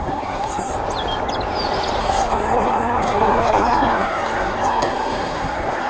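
A vehicle passing on a road, a rush of tyre noise that swells to a peak midway and fades again, with small birds chirping.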